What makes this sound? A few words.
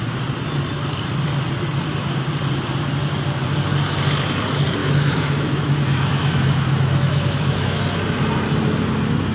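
background hum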